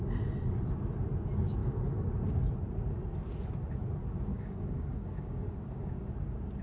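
Steady low road and tyre noise inside an electric car's cabin at highway speed, with no engine sound.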